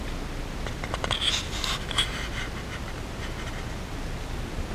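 Scratchy rustling and clicking, mostly about half a second in and lasting around a second and a half: tiny kittens being handled and scrabbling about on a tiled floor. Two very short high squeaks sit in the middle of it.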